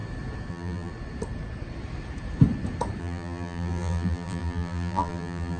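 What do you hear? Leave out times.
Split hickory firewood logs being handled and stacked: a few scattered wooden knocks as logs clunk together.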